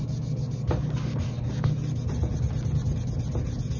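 Cotton pad wet with denatured alcohol rubbing back and forth over a pitted steel axe head, a faint rapid scrubbing, degreasing the steel. A steady low hum runs underneath.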